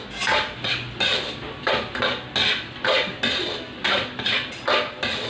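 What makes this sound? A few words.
spatula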